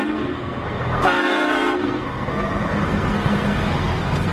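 Air horn of a Scania cement-mixer truck sounding, several tones together: a blast ending just after the start and a second one about a second in, under a second long. Underneath, the truck's diesel engine runs steadily.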